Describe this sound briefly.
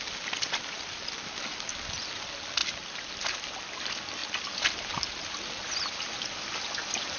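Steady hiss of wet snow and slush in a snowbound street, with scattered faint ticks.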